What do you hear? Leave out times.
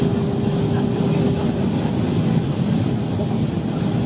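Steady cabin drone of an Airbus A320-232 airliner in descent, heard from a window seat behind the wing: engine noise and rushing airflow.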